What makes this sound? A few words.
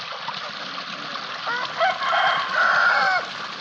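fowl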